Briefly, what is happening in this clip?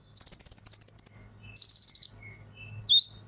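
A male Van Hasselt's sunbird (kolibri ninja) singing.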